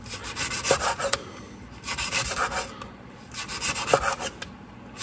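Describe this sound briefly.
Chef's knife slicing a lemon into rounds on a wooden cutting board: four slices, each a run of short sawing strokes through the rind and flesh, several ending in a tap of the blade on the board.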